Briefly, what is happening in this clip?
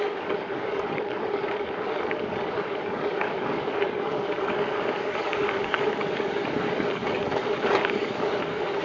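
Gravel bike descending fast on a dirt road.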